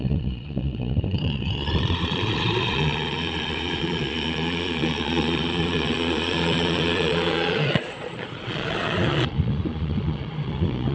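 Kubota M6040SU tractor's diesel engine working hard as the tractor struggles through deep mud: it revs up and holds a high, steady note for several seconds, then drops abruptly about seven and a half seconds in to a lower, rougher rumble.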